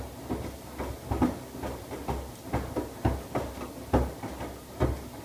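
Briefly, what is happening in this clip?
Siemens iQ700 front-loading washing machine's drum turning during a 60 °C whites wash.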